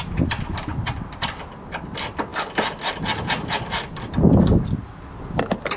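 Hand ratchet clicking in quick, even runs, about seven clicks a second, as a half-inch bolt is loosened, with one louder dull thump a little past the middle.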